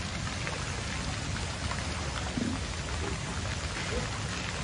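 Steady rushing noise of surf washing on a sandy beach.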